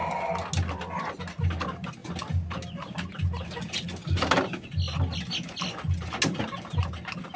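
Rooster pecking feed from a plastic bowl: quick irregular clicks of the beak on the bowl, with low clucking. A low throb repeats about once a second underneath.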